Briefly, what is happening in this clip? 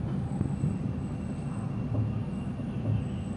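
Passenger train coach rolling slowly out of the station, heard from inside the coach: a steady low rumble with a few light knocks.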